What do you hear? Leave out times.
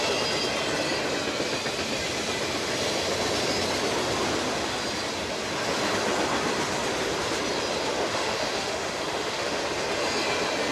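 Freight train cars (covered hoppers and tank cars) rolling past close by: a steady loud rumble and clatter of steel wheels on rail, with a faint high wheel squeal wavering through it.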